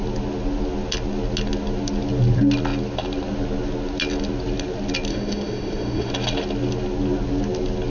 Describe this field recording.
sand and tiny stones, leaves, few words, breath and voices of a borehole